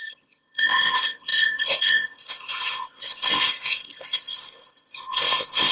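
Three or four short ringing clinks of a ceramic Scentsy wax warmer being packed back into its box, about half a second in, then rustling and scraping of the box and packing, louder near the end.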